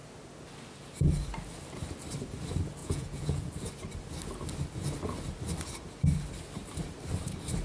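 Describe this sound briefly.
Wooden rolling pin rolling pie dough out on a bamboo cutting board: a low, continuous rubbing and rolling, broken by four dull wooden knocks.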